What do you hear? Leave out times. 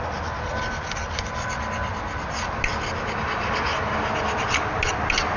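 Hand scraper scraping dried Permatex gasket sealant off the front face of an NV4500 transmission case in steady, repeated rubbing strokes.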